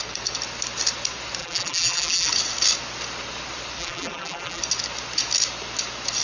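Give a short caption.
Small steel M8 washers and nuts clinking against a steel threaded rod and each other as they are handled and fitted.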